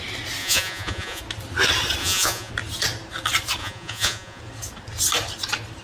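Tarot cards being shuffled and handled: faint, irregular soft rustles and clicks of card stock, a few louder ones about halfway through and near the end.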